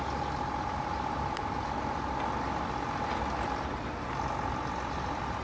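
Small open-top double-deck electric tram running slowly along its track: a steady whine over a low rumble, the whine dropping out briefly past the middle, with a single click about one and a half seconds in.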